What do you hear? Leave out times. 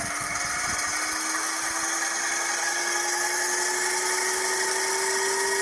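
Small three-phase electric motor on a variable frequency drive, whining and rising steadily in pitch as it spins up a coupled three-phase motor used as a generator.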